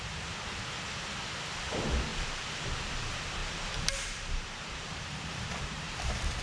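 Small handling sounds from a screwdriver and hands working a Stihl MS170 chainsaw's chain tensioner and chain: a few soft knocks and one sharp click about three and a half seconds in, over a steady hiss.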